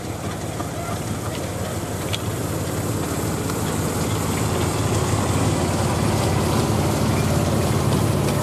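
Engine of a miniature-railway diesel-hydraulic locomotive running as it pulls a train of carriages past, a steady hum that grows louder as it draws near.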